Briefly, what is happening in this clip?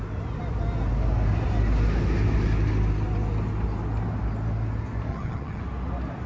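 Road traffic noise from a busy city avenue, heard from a moving pedal cart.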